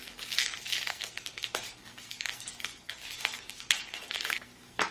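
Thin plastic wrapping crinkling and crackling as it is worked off a pair of makeup brushes, with a few sharper clicks along the way.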